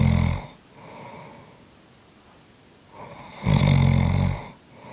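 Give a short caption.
A person snoring in a steady rhythm.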